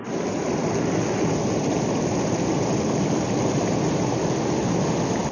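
Steady rushing roar of the Chilanthiyar waterfall's falling water, cutting in abruptly a moment in and holding even.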